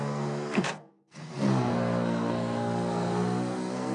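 Ryobi cordless reciprocating saw with a long blade cutting through the foam inside an aluminium jon boat's bench seat. The motor runs steadily, stops just before a second in, and starts up again a moment later, its pitch rising as it gets back up to speed.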